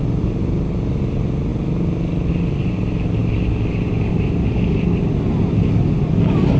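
Shimano Curado K baitcasting reel cranked steadily, a lure being retrieved, its gears giving a continuous whir, with one sharp click near the end.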